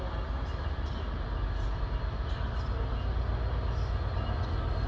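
Diesel-hauled train of Mk4 passenger coaches rolling past on the rails, with a steady heavy low rumble.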